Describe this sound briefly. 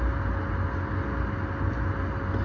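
Glow-worm Easicom2 28c combi boiler's fan and burner running steadily.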